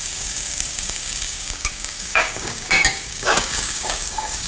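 Sweet potato and bell pepper pieces sizzling in oil in a frying pan, with a steady hiss. In the second half a spatula scrapes and clicks against the pan as the food is stirred, most sharply about two and a half and three seconds in.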